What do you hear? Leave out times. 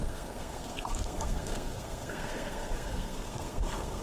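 Shallow stream water trickling over stones, with small splashes as a hand reaches into the water, and low rumbling bumps on the microphone.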